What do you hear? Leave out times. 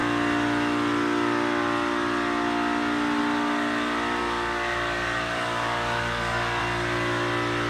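Four scroll compressors of a Multistack modular water chiller running together at full stage. The sound is a steady hum and whine that slowly swells and fades in a wavering beat.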